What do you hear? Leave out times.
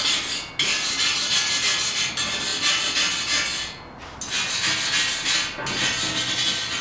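Hand wire brush scrubbed quickly back and forth over flux-core welds on a steel tube frame, stripping off the brown slag. A steady rasping scratch in spells, broken by several short pauses.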